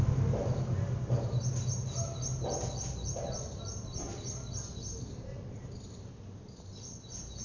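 A small bird chirping in quick runs of short high calls, about four a second, twice, over a low steady background hum.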